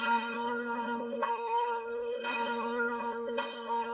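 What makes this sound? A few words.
church bell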